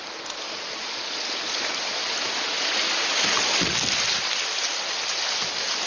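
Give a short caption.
Rushing river water as a kayak runs through a shallow riffle, the current churning and splashing around the boat.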